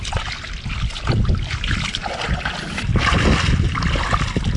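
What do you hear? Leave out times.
Hands squelching and splashing through thick mud and shallow muddy water, a run of irregular wet slaps and sucks, with wind rumbling on the microphone throughout.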